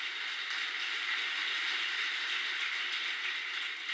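A large audience applauding, a steady dense clapping with no pause.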